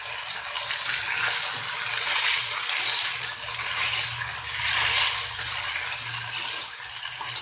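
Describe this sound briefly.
Tomato-garlic paste with a splash of water sizzling in hot oil and fried onions in a kadhai as it is stirred with a spatula: a steady frying hiss.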